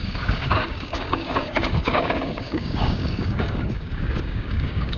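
Mountain bike rolling fast down a dry dirt and leaf-litter trail: tyre rumble with the bike rattling and clicking over bumps, heaviest about a half to two and a half seconds in, under a steady low wind rumble on the handlebar camera's microphone.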